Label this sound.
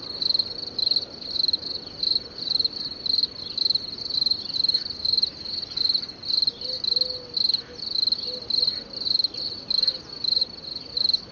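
insect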